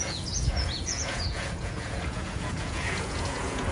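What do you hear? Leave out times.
Garden hose spraying water over a motorcycle to rinse off the cleaner.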